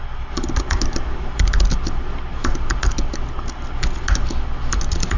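Typing on a computer keyboard: quick runs of keystrokes with short pauses between them, one keystroke louder than the rest a little past four seconds in.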